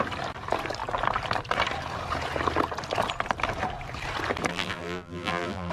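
Wooden disc wheels being stirred with a wooden stick in a plastic tub of red dye: the liquid sloshes and splashes and the wooden discs clack against each other.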